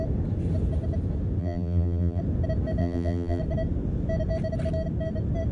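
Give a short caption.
Metal detector beeping on a buried metal target: many short beeps at one steady pitch, in uneven clusters. Heavy wind rumble on the microphone runs underneath.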